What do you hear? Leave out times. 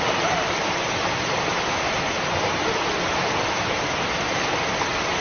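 Steady rush of a waterfall pouring into a rock pool, with splashing as people wade into the water.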